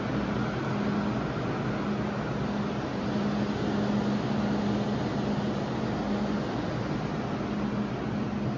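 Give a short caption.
MTR M-train's onboard machinery.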